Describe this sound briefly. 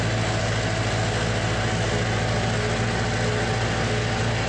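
Old tractor engine running steadily on the road, heard from the driver's seat as a constant low hum.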